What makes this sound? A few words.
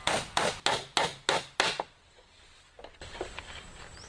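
tool strikes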